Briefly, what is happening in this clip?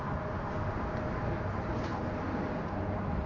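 Steady street traffic noise: a continuous rush with a faint steady hum under it.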